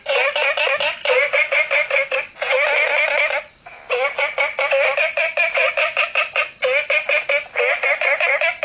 綠屋民宿, 桃米里 Taiwan - Frogs chirping
Frogs chirping, Ecological pool
Zoom H2n MS+XY